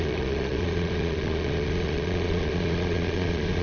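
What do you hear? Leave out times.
Sport motorcycle engine running at low revs in first gear while the bike rolls slowly, its pitch rising and dipping a few times with small throttle changes.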